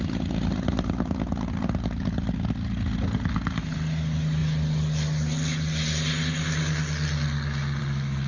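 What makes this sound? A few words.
aircraft engine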